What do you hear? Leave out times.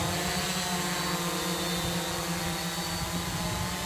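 Electric octocopter in flight, its eight propellers and motors humming steadily with a thin high whine on top, slowly getting quieter as it moves off.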